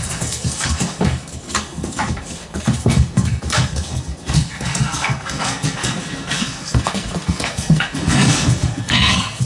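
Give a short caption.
Shiba Inu puppy whimpering and yipping in short cries during rough play with a cat, over a run of scuffling and scratching sounds on a hard floor.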